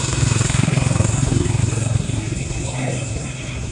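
A motorcycle engine running close by, a low rapid pulsing that starts at once and grows gradually quieter, with people talking faintly in the background.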